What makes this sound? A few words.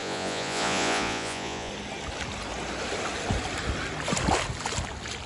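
waves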